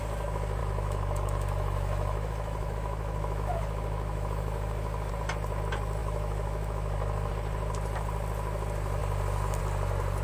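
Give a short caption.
Diesel engines of a JCB backhoe loader and a tractor running steadily while the backhoe arm digs and loads soil, with a few sharp knocks from the bucket.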